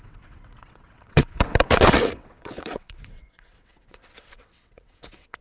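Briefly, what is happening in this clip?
Handling noise from an action camera being gripped and moved by hand.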